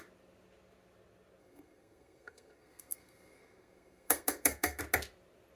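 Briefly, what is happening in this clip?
Small metal clicks and taps as a TESA T80 dimple lock cylinder is taken apart with tweezers to remove its pins.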